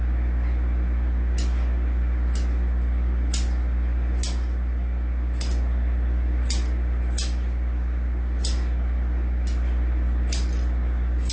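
Grooming scissors snipping a dog's coat: about a dozen short, sharp snips, roughly one a second at uneven spacing, over a steady low hum.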